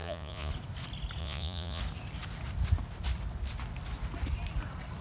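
Footsteps on grass with irregular soft knocks, over a steady low rumble of wind on the microphone; a faint high chirping is heard twice in the first half.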